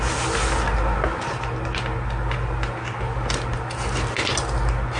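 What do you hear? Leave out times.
A sticker being peeled from its backing paper with metal tweezers.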